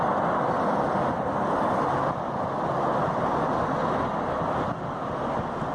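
Steady rushing hum of distant freeway traffic on the highway far below, with a slight drop in level about two seconds in.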